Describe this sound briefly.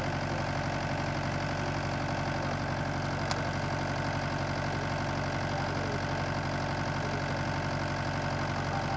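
Mahindra 5045 tractor's diesel engine idling steadily, its pitch and level unchanged throughout.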